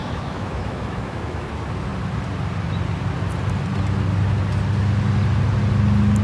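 Low engine hum, faint at first and growing steadily louder from about one and a half seconds in.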